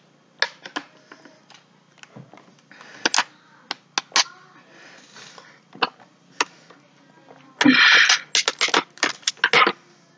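Thin plastic water bottle crackling as it is gripped and squeezed while being drunk from: scattered sharp clicks, then a dense run of crinkling about seven and a half seconds in and a quick string of clicks after it.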